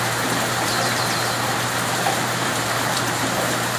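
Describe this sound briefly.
Steady rain falling on trees and foliage: an even hiss of rainfall dotted with many small, close drop ticks.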